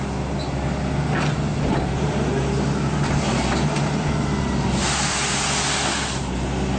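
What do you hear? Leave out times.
Wheeled excavator's rotary broom attachment sweeping grit off asphalt over its diesel engine, a rough noisy scrubbing with stretches of hiss.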